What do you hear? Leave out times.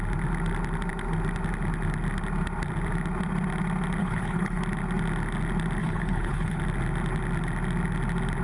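Harley-Davidson V-twin motorcycle engine running steadily under way at a moderate cruising speed, with road noise.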